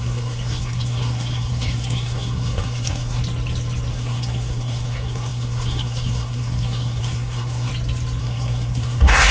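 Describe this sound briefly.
Dishwasher starting its cycle, heard from inside the tub: a steady low hum with water running.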